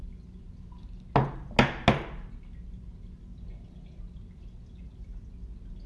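Three sharp clacks in quick succession, about one and a half seconds in, as the metal soft-plastic injection mold is opened and handled on a wooden table, followed by quieter handling under a steady low hum.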